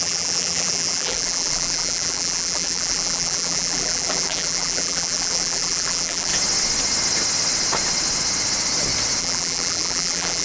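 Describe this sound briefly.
A steady, high-pitched chorus of insects, with a few short sharp clicks and knocks scattered through it as camping gear is unpacked and a folding table frame is set up.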